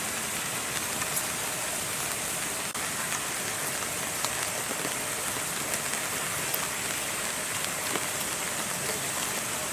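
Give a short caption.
Steady rain falling on hard surfaces, with scattered faint drop ticks.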